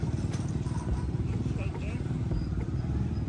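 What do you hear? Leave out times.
Motorcycle engine idling, a steady low rumble with a fast even pulse.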